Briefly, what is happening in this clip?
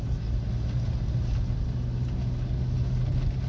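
Car engine and tyre rumble heard from inside the cabin while driving, a steady low hum.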